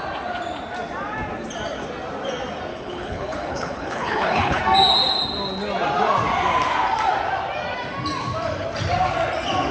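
A basketball bouncing on a hardwood gym floor amid spectators' voices, with a short, steady whistle blast about five seconds in.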